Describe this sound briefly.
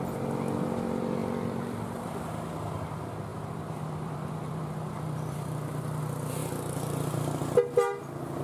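Tour coaches passing close by with their diesel engines running.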